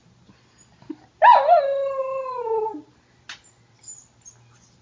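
Corgi giving one drawn-out, whiny howl of about a second and a half, jumping up at the start and then sliding steadily down in pitch: a complaining protest at being kissed. A single sharp click follows.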